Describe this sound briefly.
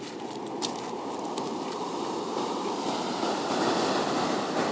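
Surf breaking and washing up a coarse sand and pebble beach: a long swell of rushing water that fades.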